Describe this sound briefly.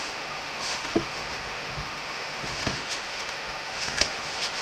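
Hands folding 240 gsm card panels up along their creases: faint rustling and crinkling of card, with a few short taps.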